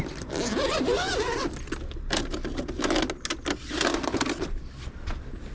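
Delivery backpack being unzipped and opened by hand: fabric rustling at first, then a run of short clicks and scrapes as the bag is handled.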